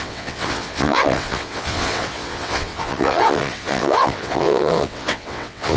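A backpack's zipper being pulled in several quick strokes, each a short rasping zip that sweeps up in pitch, with rustling of the bag's fabric between strokes.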